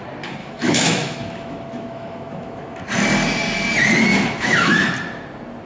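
Cordless drill-driver driving screws. There is a short burst about half a second in, then a longer run of about two seconds whose motor whine steps down in pitch partway through.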